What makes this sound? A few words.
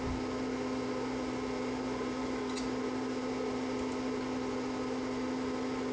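electrical hum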